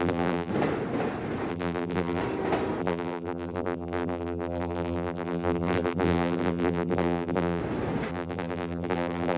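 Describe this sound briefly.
Freight train autorack cars rolling past at a crossing: a continuous rumble of steel wheels on rail with irregular clicks and knocks over the joints.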